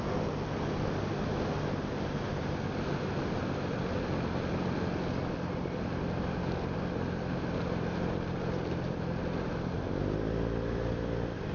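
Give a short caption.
SYM Jet 4 scooter's single-cylinder engine running steadily under way, with wind and road noise rushing over the microphone. Several times the engine pitch swells up and falls back as the throttle is opened and eased.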